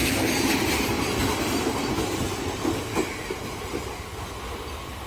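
Steel wheels of a freight train's last wagons and brake van rumbling and clacking over the rail joints as the train passes and draws away, fading steadily, with one sharper clack about three seconds in.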